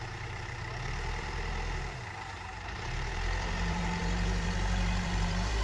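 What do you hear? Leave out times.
Backhoe loader's diesel engine running under changing throttle while the machine drives and works, its revs rising and falling.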